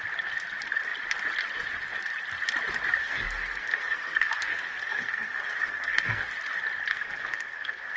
Kos, Greece, hydrophone
hydrophones drowned in windy sea
13 April 2016, ~17:00